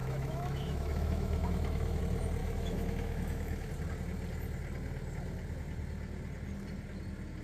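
Tractor engine running steadily as it tows a train of open passenger wagons past, getting gradually quieter over the second half as it pulls away.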